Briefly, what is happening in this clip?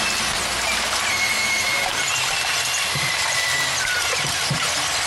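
Hiss of a hand-held pneumatic drill working through a drilling template on an aircraft wing panel, with faint high whines and clicks.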